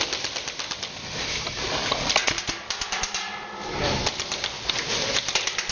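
Airsoft gunfire: irregular sharp clicks and snaps of shots and BBs striking, with a quick run of clicks about two seconds in, over steady background noise.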